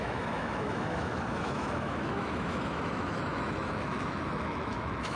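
City street ambience: a steady wash of traffic noise from passing vehicles, with a faint high-pitched whine through the middle.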